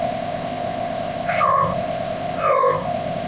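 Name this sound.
kitten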